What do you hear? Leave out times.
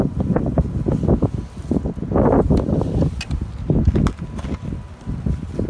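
Gusty wind buffeting the microphone: an irregular low blustering that swells and drops with each gust.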